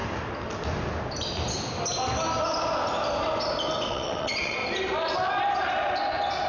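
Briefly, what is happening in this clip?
Basketball being dribbled on a wooden court, with repeated sharp bounces echoing in a large hall, mixed with players' shouts.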